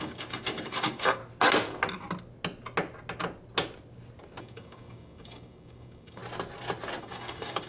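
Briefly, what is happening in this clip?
Metal mounting bolts being unthreaded by hand from the wooden floor of an upper kitchen cabinet: a run of small irregular clicks and scrapes, with a few sharper knocks.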